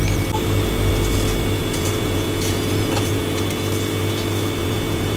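A steady low hum with a few faint, sharp clicks of a paring knife cutting through apple onto a wooden cutting board.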